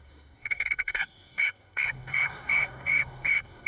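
Wild turkey calling: a quick run of short notes, then a series of about four loud, evenly spaced yelps, and another quick run near the end.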